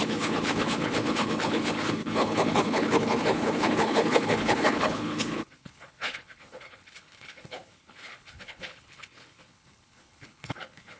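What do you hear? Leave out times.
Electric power saw cutting a wooden rafter board in several steady runs with a motor whine.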